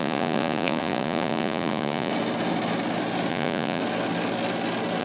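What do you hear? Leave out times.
Manual metal lathe running steadily, its drive and gearing giving an even hum of several steady tones.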